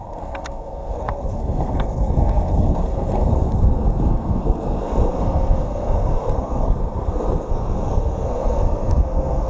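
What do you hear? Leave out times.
Longboard wheels rolling on asphalt, with wind buffeting the camera microphone.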